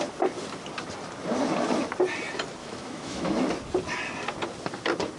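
A sailing yacht's traveller control line being hauled across in a few pulls. Each pull is a rushing swish that ends in a sharp click or knock, about every two seconds, over wind and water noise.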